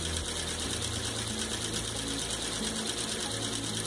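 Vintage Merrow three-thread serger sewing heavy denim-weight fabric, run nice and slow by its clutch motor: a fast, even mechanical stitching rattle over a steady motor hum.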